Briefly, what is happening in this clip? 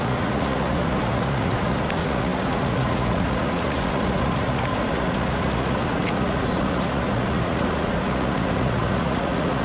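A steady low hum over a constant hiss.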